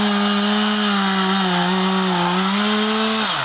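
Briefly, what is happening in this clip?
Two-stroke chainsaw running near full throttle while cutting a tree trunk.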